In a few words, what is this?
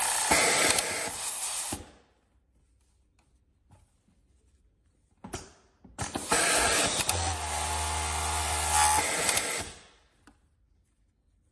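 overlock machine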